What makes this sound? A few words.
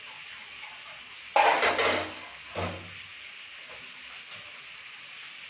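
kitchenware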